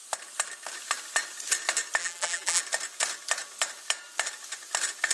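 Ground chicken frying and sizzling in a stainless steel saucepan while a wooden spoon stirs it, knocking and scraping against the pan several times a second.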